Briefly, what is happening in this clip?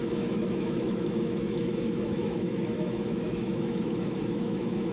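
A steady low mechanical hum from a kitchen appliance.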